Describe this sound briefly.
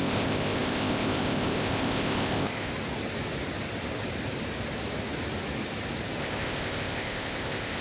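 Steady rushing of a waterfall's cascades tumbling over rock.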